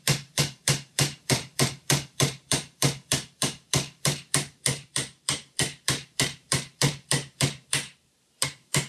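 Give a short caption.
A hammer tapping a roll pin punch to drive out the bolt catch roll pin of an AR-15 lower receiver.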